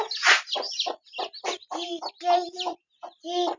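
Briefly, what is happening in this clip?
Caged chickens clucking: a fast run of short, harsh calls.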